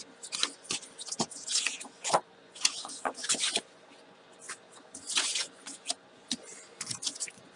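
Sheets of cardstock and patterned paper being handled and slid across the work surface: irregular short swishes and rustles with sharp little taps and clicks, quieter for a moment about halfway through.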